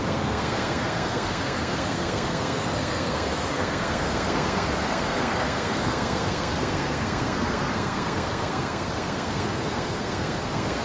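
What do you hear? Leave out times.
River rapids: whitewater rushing steadily over rock ledges and through a chute, a constant loud rush with no let-up.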